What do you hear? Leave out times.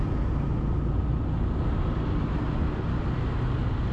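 Motorcycle running steadily while being ridden along a city road, with road and traffic noise around it.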